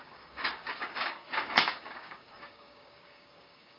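Rustling and scraping of a cardboard shipping package and its paper contents being handled, a handful of short crinkly bursts about a second in.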